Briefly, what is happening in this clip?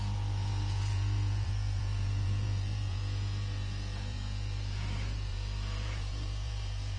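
Electric straight knife cloth-cutting machine running with a steady hum, its upright reciprocating blade cutting through a thick stack of fabric layers.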